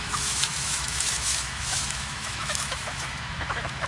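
Hens clucking softly and repeatedly as they forage in the soil, in short scattered calls, over a steady low rumble.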